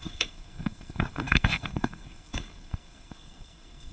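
A run of short knocks and handling rustle, thickest about one and a half seconds in, as the Chevrolet Avalanche's door is shut and the camera is carried away from the truck.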